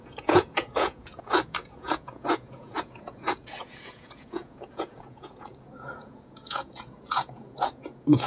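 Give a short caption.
Close-miked eating.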